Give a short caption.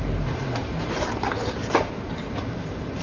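Scattered clicks and knocks as a cardboard box and small drill parts are handled on a workbench.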